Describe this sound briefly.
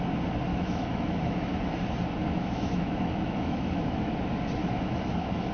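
Steady hum and rumble inside the cabin of a Kia K3 driving slowly: engine and tyre noise.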